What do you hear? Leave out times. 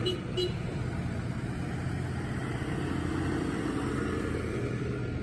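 Tractor diesel engines running as a convoy of tractors drives past close by.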